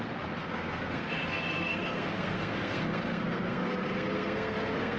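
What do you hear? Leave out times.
Busy street traffic, with cars and vans running past.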